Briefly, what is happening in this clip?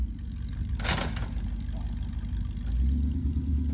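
An old pickup truck's engine revving in repeated surges as the truck strains forward against a line tied to a tree, pulling on its rear bumper.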